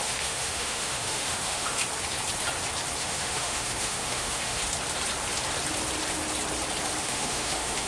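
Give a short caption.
Heavy rain falling steadily, with many small ticks of drops striking close to the microphone.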